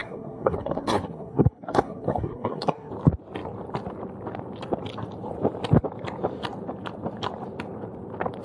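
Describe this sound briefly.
Close-miked eating sounds: slurping and chewing thick fried udon noodles.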